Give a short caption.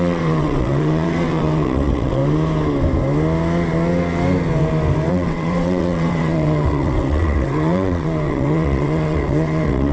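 2024 Ski-Doo Freeride snowmobile's two-stroke engine running under way.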